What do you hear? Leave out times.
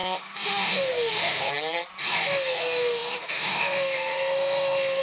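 Dremel rotary tool with a small grinding bit cutting through a fiberglass cowling.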